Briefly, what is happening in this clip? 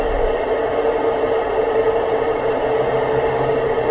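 Steady hiss with a constant faint hum and no distinct events: background noise.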